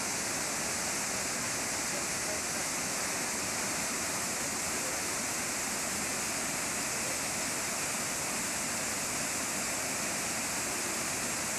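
Manavgat Waterfall's water pouring over rocks into a pool: a steady rushing that does not let up.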